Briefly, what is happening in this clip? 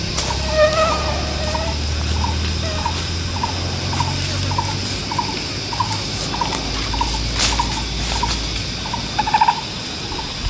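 Outdoor animal ambience.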